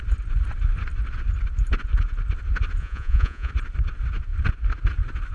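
Constant rumble and buffeting from a GoPro strapped to a running bull terrier, with irregular knocks and clicks as the dog chases and bumps into a stability ball.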